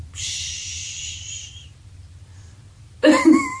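A woman hushing, a single soft 'shhh' lasting about a second and a half, followed by near silence and a short burst of her voice near the end.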